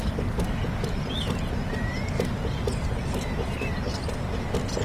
Crewe St, Seahouses, UK - starlings on the harbour light ...
starlings on the harbour light ... dpa 4060s clipped to bag to zoom h5 ... bird calls from ... herring gull ... lesser black-backed gull ... all sorts of background noises ... boats leaving harbour ... flag lanyard bouncing off flagpole ... divers preparing equipment ...
13 November 2021